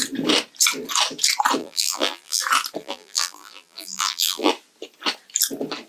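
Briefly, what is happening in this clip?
Close-up chewing and crunching of crispy fried pork, with many quick, irregular crunches.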